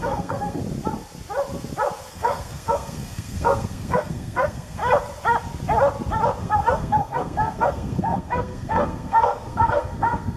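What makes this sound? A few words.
dog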